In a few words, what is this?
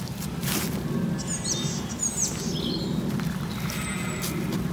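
songbird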